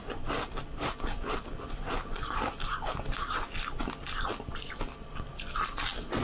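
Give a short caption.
A person biting and chewing a block of frozen pink milk ice: repeated crunching and crackling bites and chews, close to the microphone.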